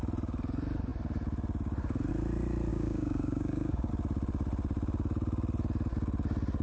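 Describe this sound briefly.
Dirt bike engine running as the bike is ridden, its pitch rising and falling with the throttle.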